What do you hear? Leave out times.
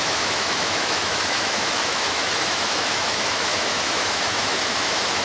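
Waterfall pouring onto rock: a steady, bright rush of falling water with little low rumble and no change in level.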